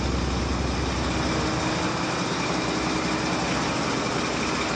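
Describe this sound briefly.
Used 2009 Mack MP7 inline-six turbo diesel running on a test stand.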